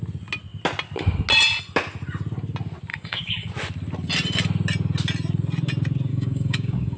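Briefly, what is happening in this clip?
Steel sickle blades clinking and knocking as they are handled.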